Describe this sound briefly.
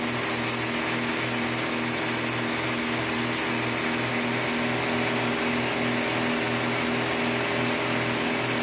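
Band sawmill running with a steady motor and blade hum as the band blade cuts through a thick block of wood.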